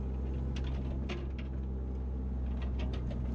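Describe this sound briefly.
Cat 304 CR mini excavator's diesel engine running steadily while it digs and moves dirt, with frequent clanks and knocks throughout.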